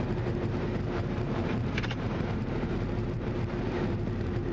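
Ryko SoftGloss XS 2.0 rollover car wash running its final drying pass, heard from inside the car: a loud, steady rush from the dryer blowers over a steady hum and low rumble.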